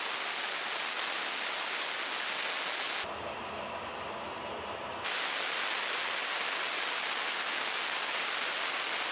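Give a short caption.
F-15E's Pratt & Whitney F100 turbofan running at full afterburner in an enclosed engine test cell: a loud, steady hissing roar.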